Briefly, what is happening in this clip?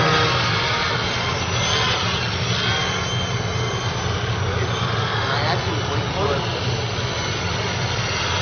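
Small electric RC model Yak plane's motor and propeller whining overhead, the pitch rising and falling as the throttle changes, over a steady low hum.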